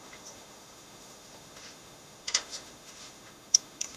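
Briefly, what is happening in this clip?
A few faint, short clicks and taps, as of small objects being handled, over a quiet background.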